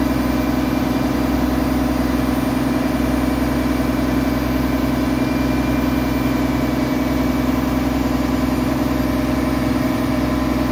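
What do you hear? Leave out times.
A passenger boat's engine running steadily while the boat is underway, heard from on board as a loud, even drone.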